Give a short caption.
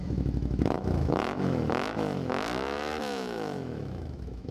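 Suzuki V-Strom 650's V-twin engine running through an aftermarket Akrapovič slip-on exhaust, a throaty, 'más ronquito' note.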